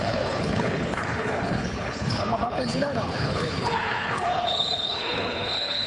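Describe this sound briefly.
Basketball bouncing on a hardwood gym floor amid the voices of players and onlookers, all echoing in a large gym hall.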